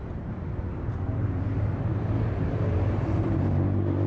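Road traffic: a motor vehicle's engine running steadily, growing louder, with a deep rumble coming in near the end.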